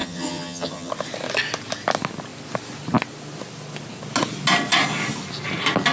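Scattered rustles and sharp clicks of a handheld phone being moved and handled, with a cluster of louder knocks about four to four and a half seconds in.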